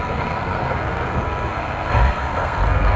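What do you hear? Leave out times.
Heavy diesel engine of a Kato mobile crane running with a steady low rumble.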